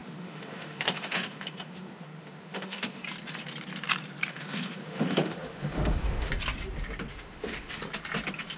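A bunch of keys jangling, with scattered clicks and knocks as someone gets into a truck cab and reaches for the ignition. A low rumble lasts for a couple of seconds past the middle.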